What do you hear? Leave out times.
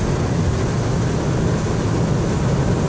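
Steady road and engine noise inside a moving car's cabin.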